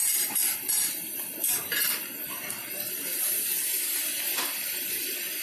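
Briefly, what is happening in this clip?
Beef and fried rice sizzling on a flat-top hibachi griddle, a steady hiss of frying broken by frequent sharp clacks and scrapes of two metal spatulas on the steel plate.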